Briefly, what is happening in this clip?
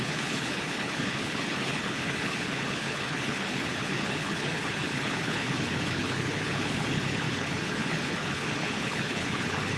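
Cabin noise inside a 2005 MCI D4500CL coach as it moves off and rolls along: a steady hiss of engine, tyres and air.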